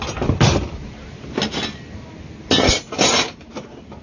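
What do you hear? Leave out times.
Hands handling tools and small parts on an opened LED TV's metal chassis and main board: a scattered series of short clicks and clinks.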